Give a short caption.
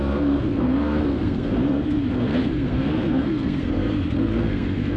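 Motocross bike engine revving under hard riding, its pitch rising and falling with throttle and gear changes.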